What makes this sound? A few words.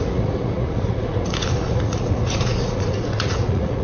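fork scraping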